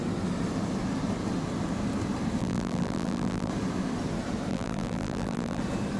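Electric air blower of a ball-blaster play table running with a steady low drone, blowing plastic balls up out of the holes in its top.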